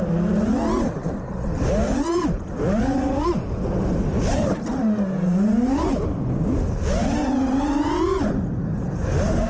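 FPV racing quadcopter's motors and propellers whining, the pitch swooping up and down sharply with each throttle punch and turn.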